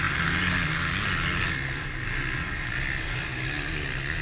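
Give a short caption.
Motocross dirt bikes' engines running steadily as riders go around the dirt track.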